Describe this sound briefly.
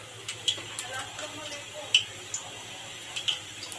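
Oil heating in an aluminium pot, giving scattered faint crackles and small pops over a steady low hum.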